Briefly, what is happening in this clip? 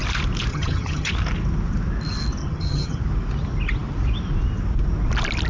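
Outdoor river ambience: shallow water trickling over rocks under a steady low wind rumble on the microphone.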